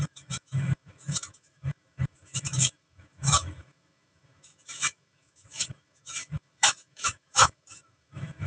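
Short, irregular scraping strokes on a coconut, worked by hand over a bowl, with a brief pause about halfway through.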